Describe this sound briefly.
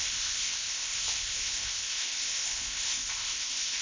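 Squid stir-fry sizzling in a frying pan while being stirred with wooden chopsticks.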